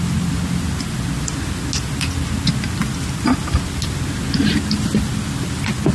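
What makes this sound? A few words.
clicks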